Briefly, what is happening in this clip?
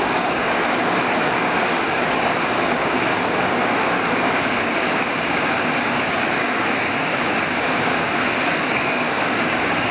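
Heavy rain pouring steadily, an even hiss with no letup.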